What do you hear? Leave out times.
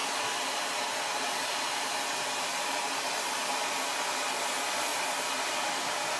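Steady, loud hiss of steam from a miniature ride-on steam locomotive.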